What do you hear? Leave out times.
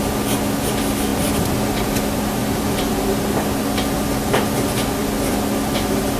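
Pencil scratching on paper in short, light strokes, over a steady faint electrical hum.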